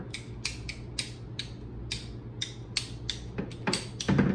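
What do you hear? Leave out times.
Ratcheting PVC pipe cutter clicking as its handles are squeezed again and again, the blade working through PVC pipe.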